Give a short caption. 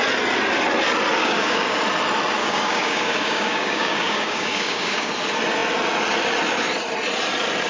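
Gas roofing torch burning steadily while it heats torch-on bitumen roofing felt, a continuous rushing flame noise that wavers slowly.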